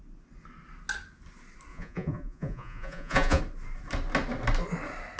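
Short knocks, clicks and scraping of a white plastic pipe being handled and pushed up into the bottom of a plastic washer outlet box. The knocks come in a cluster in the second half.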